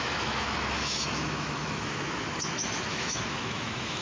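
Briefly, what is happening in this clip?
Steady hum of road traffic.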